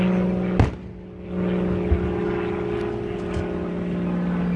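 Aerial firework shells bursting: one sharp bang about a second in and a couple of fainter pops later, over a steady droning hum.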